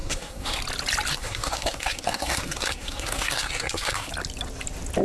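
Water trickling and dripping with a dense run of small splashes and clicks, then a short swish near the end.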